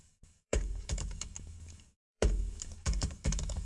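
Typing on a computer keyboard: a run of quick key clicks, with a brief break a little after two seconds in.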